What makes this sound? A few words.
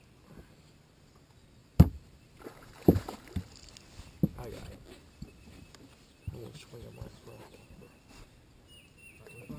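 fish splashing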